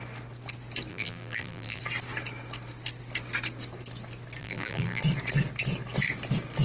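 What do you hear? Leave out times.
Cat licking paste from a lickable-treat squeeze tube: a quick, irregular run of small wet licking clicks.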